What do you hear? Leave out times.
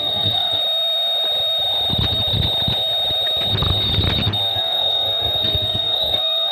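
Face mask making machine running: a steady high-pitched whine with a lower wavering hum, and irregular clicks and knocks from the mechanism.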